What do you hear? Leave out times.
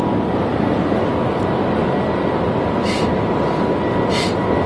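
Steady rushing cabin noise inside the Shanghai Maglev train cruising at high speed.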